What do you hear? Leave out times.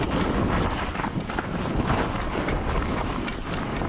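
Wind rushing over the microphone and skis scraping and hissing over packed snow during a downhill run.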